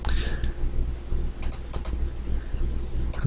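Computer mouse clicking: a scattering of sharp clicks, several in quick pairs, over a faint low hum.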